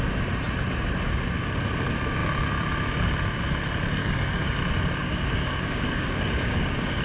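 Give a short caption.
Suzuki KingQuad 750 ATV's single-cylinder engine running under way on a gravel trail, over a steady rumble of wind and tyre noise.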